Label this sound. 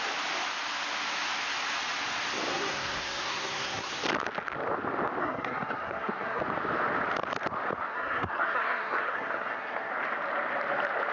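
water slide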